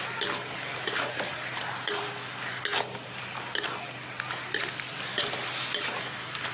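Wooden spatula scraping and knocking against a metal wok, stirring food through a sticky sauce in regular strokes a little more than once a second, over a steady sizzle.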